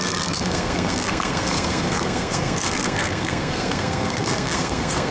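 Hands working a rubber boot over a small tag light housing: faint rubbing and scattered light clicks over a steady low hum.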